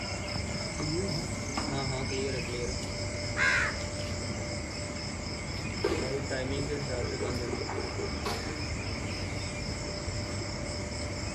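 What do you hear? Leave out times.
Morning outdoor ambience: a steady high insect trill, with crows cawing now and then.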